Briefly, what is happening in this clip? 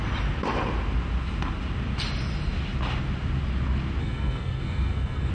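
Tennis ball being hit and bouncing on a clay court.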